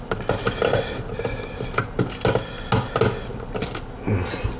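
Irregular clicks and taps of wires and connectors being pulled off a Pioneer car amplifier's terminals, the sharpest click about three seconds in.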